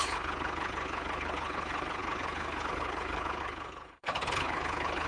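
Tractor engine running steadily with a fast, even chugging. It cuts out for a moment about four seconds in, then picks up again.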